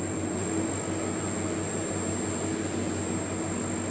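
Toshiba CT scanner running: a steady whirring hum with a thin high whine above it.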